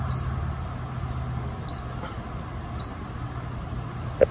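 ACR EPIRB running its self-test, giving short high-pitched beeps about a second or so apart, three in all, over a steady low hum. The test sequence is the check that the beacon is working. Two light clicks come near the end.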